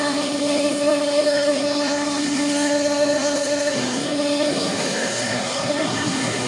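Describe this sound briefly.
16K20F3S5 screw-cutting lathe running under power: a loud, steady machine whine over a mechanical hum, with no change in speed.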